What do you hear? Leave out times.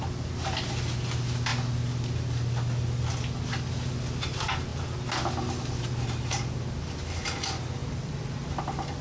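Scattered sharp metallic clicks and clinks of hand tools and hardware as an engine is bolted onto the steel mini bike frame. A steady low hum runs underneath.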